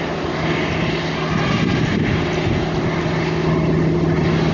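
Kubota DC70 crawler rice combine harvester's diesel engine and threshing machinery running steadily at working speed, a droning hum, with a couple of brief knocks a little past one and a half seconds in.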